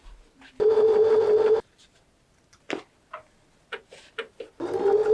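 Janome 7025 electric sewing machine stitching in two short runs of fast, even stitches, each about a second long, the second starting about five seconds in, while an elastic waistband is sewn into trousers. A few light clicks between the runs.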